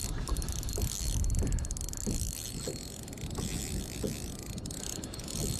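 Akuma RCX 3000 spinning reel being wound in against a hooked fish, faint ticks from the reel repeating about every second, under a low wind rumble on the microphone that is loudest in the first half.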